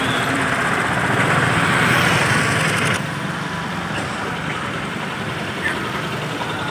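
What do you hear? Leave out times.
Street traffic noise.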